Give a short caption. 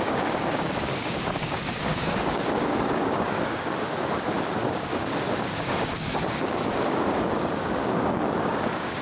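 Wind noise on the microphone of a Garmin VIRB action camera mounted on a hang glider in flight: a loud, rough rush of air that swells and dips in gusts.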